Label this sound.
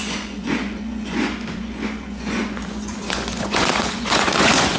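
chip bag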